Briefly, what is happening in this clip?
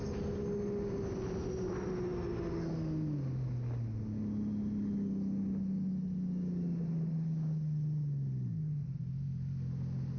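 Engine of a 2018 Sea-Doo RXP-X 300 jet ski, a supercharged three-cylinder Rotax, running at a steady cruise over rushing water.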